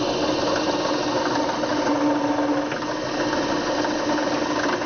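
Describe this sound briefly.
Drill press running with a steady motor hum while a number 6 tap drill bores holes into a walnut board.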